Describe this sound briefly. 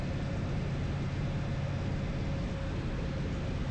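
Triumph Bonneville T120's 1200 cc parallel-twin engine running steadily while riding.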